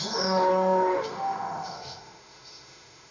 Single moo, some bird chirps in background. Matched Stereo Pair (Clippy XLR, by FEL Communications Ltd) into Sound Devices Mixpre-3
barn, cattle, cow, farm, moo, mooing